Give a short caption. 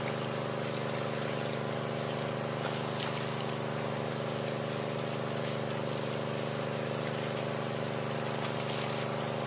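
Small engine-driven water pump running steadily at one speed, pushing water through a hose down the drill pipe of a hand-turned well bore. A few faint clicks sound over it.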